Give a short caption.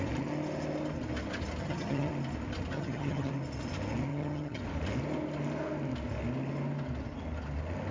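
Trophy Truck's V8 engine revving up and down over and over as the truck crawls over boulders.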